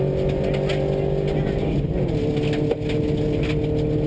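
Subaru rally car's engine pulling hard at speed on a gravel stage, heard from inside the cabin, its note shifting about halfway through. Scattered sharp ticks of gravel striking the car run through it.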